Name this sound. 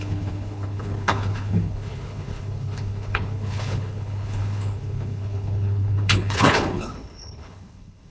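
elevator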